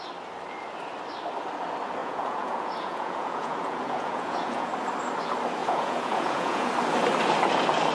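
A car driving up a brick-paved street, its tyre rumble on the bricks and engine noise swelling steadily as it approaches, loudest as it passes close by near the end and then falling away.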